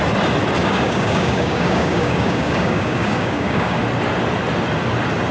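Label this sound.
freight train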